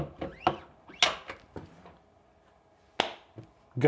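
Several sharp clicks and knocks from the repair tools and phone being handled on a desk. There are about six in the first two seconds and two more a little after three seconds in.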